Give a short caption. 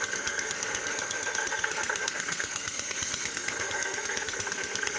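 Engine-driven band sawmill running steadily while its band blade rips a log lengthwise: a constant rapid engine beat under a high, steady blade whine.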